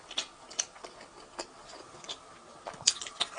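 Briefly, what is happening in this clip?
A person chewing tough braised beef close to the microphone: wet chewing, lip smacks and small sharp clicks at an uneven pace.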